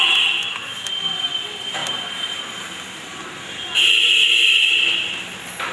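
A loud, steady high ringing tone sounds twice: once for about the first second, trailing off faintly, then again for about a second and a half from four seconds in. Crowd chatter runs underneath.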